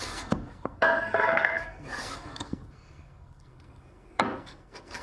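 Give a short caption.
Veritas cabinet scraper pushed in repeated strokes along a cherry board, its blade shearing off fine shavings with a rasping scrape.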